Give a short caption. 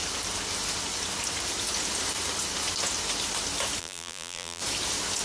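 Rain falling steadily, with a few sharper drop splashes.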